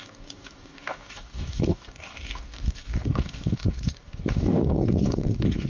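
Hands scooping and splashing in shallow lake water among rocks: a run of short splashes and drips, then a louder, denser stretch of splashing near the end.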